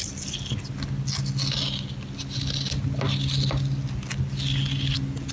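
Washi tape being peeled off watercolor paper: short tearing and crinkling noises as the strips come away, broken by scattered small clicks.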